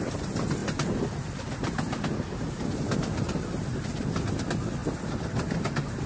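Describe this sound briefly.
A 10¼-inch gauge miniature railway train running along the track, heard from aboard a carriage: a steady rumble of the moving train with irregular sharp clicks of the wheels over the rail joints.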